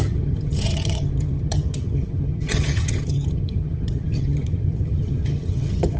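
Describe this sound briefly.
Plastic handling clicks and crinkles from a pill blister pack and a large plastic water bottle, with drinking from the bottle to swallow tablets. A steady low hum runs underneath throughout.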